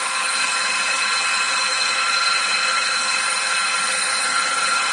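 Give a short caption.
A handheld rotary tool used as the spindle of a 3D-printed CNC router, running at high speed and milling a wood board: a steady high-pitched motor whine whose pitch wavers slightly as the bit cuts.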